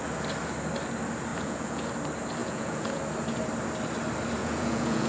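Steady high-pitched insect drone outdoors, with a few faint short ticks. A low engine hum builds near the end.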